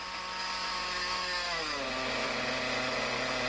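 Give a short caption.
An RC model's motor running hard through a three-speed gearbox.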